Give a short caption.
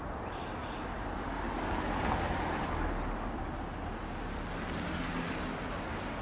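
City street traffic: cars passing one after another in slow swells over a steady low rumble.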